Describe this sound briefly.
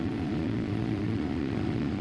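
Steady cabin noise of a Boeing 787-8 airliner in its climb after takeoff: an even engine and airflow drone with a low, steady hum.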